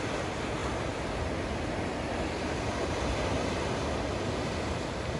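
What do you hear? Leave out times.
Small sea waves breaking and washing onto the beach, a steady rush of surf.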